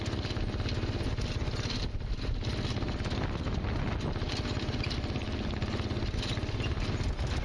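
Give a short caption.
A go-kart's Predator 420cc single-cylinder four-stroke engine, fitted with a header pipe, running under load as the kart drives over rough grass.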